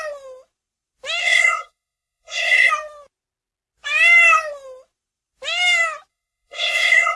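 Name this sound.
cat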